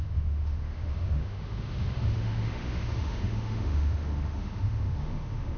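A car driving past close by on the street; its tyre and engine noise swells in the middle and fades, over a steady low rumble.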